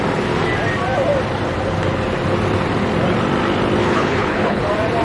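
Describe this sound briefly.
Steady street traffic noise from cars passing and idling, with indistinct voices in the background.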